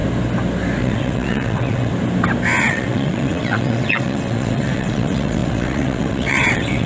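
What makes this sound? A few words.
bird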